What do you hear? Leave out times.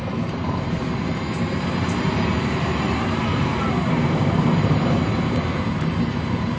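Cummins ISL9 diesel engine of a NABI 40-SFW transit bus running under way, heard on board from the back of the bus: a steady low engine note that swells and eases a few times as the bus pulls, with a faint high whine rising now and then.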